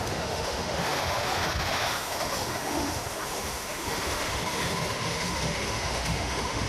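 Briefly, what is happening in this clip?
Model electric trains running on a layout, heard as a steady rushing of wheels on the track with motor hum.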